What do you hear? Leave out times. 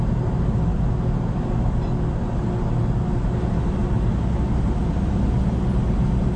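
Truck engine and road noise, a steady drone while driving at constant speed.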